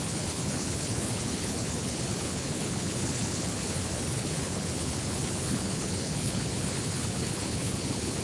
Sigale, Frankreich - Boulevard du Cross, Alpes-Maritimes - Life in a meadow, some cars passing by
Boulevard du Cross, Alpes-Maritimes - Life in a meadow, some cars passing by.
[Hi-MD-recorder Sony MZ-NH900, Beyerdynamic MCE 82]